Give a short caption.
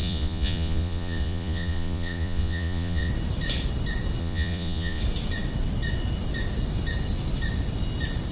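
Tropical forest insects keeping up a steady, high-pitched drone over a low hiss.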